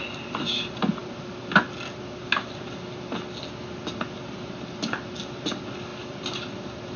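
Scattered short clicks and taps at irregular intervals over a faint steady hum.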